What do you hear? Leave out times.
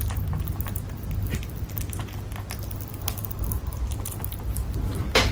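A mini lop rabbit chewing soft banana: faint, quick clicks of its teeth and mouth.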